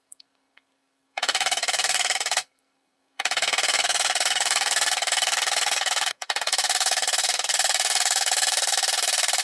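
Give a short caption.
Small ball-peen hammer tapping rapidly on solid brass knife pins, peening them into place against a steel vise anvil; the run of taps stops in several short silent breaks.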